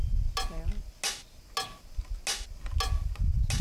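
A machine running with a regular sharp clack about every 0.6 seconds over a low rumble, which grows louder near the end.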